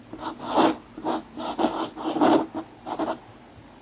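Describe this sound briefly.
Black felt-tip marker writing on a paper card.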